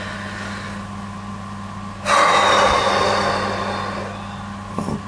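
A man's loud sigh, a long breath out about two seconds in that fades over a second or so, over a steady low hum.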